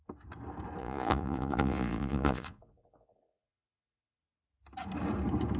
Sound effects > Other
Pulling open desk drawer and closing it
clank, desk, drawer, pull, push